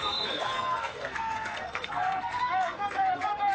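Loud overlapping voices shouting and calling out at once, with some long held calls.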